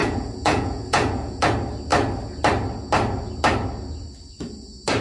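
A hammer striking a wooden plank wall, about two sharp blows a second, with a short pause near the end before the blows resume. A steady high insect drone runs underneath.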